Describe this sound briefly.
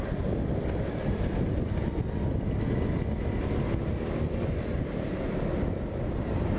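Go-kart's small engine running hard on track, its pitch rising and falling with the throttle, under a loud steady rush of wind and road noise on the onboard microphone; other karts run close by.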